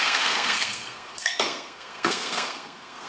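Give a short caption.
Metal clanks from a floor jack and a walk-behind tractor's steel tracks on a concrete floor as the tractor is let down off the jack.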